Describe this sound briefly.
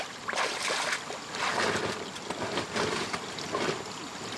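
Water splashing and trickling, with irregular splashes coming and going.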